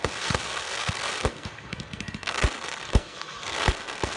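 Aerial fireworks bursting overhead: a dense, continuous crackling from many bursting stars, punctuated by about four louder booms.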